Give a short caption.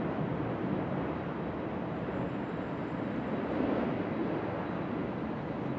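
Rolls-Royce Trent 1000 jet engines of a Boeing 787 on final approach, a steady rushing noise as the airliner passes low toward touchdown.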